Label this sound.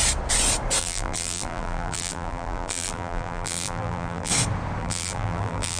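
spray can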